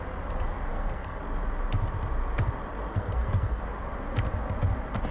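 Computer keyboard keys clicking in an irregular run of typing.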